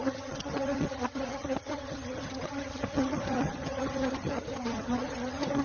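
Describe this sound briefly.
Many honeybees buzzing around an opened hive during inspection: a steady, dense hum with a few light knocks from the hive frames being handled.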